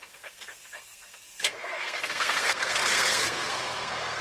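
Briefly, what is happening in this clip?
An Oshkosh truck's engine being started.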